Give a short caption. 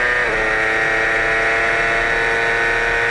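A 2008 Yamaha R6's inline-four engine at racing speed, heard from an onboard camera over steady wind rush.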